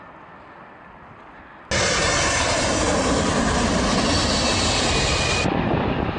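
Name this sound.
jet airliner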